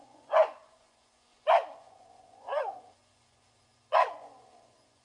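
Hunting dog barking in the forest at something it has found: four loud, sharp barks a second or more apart, with softer barks between them.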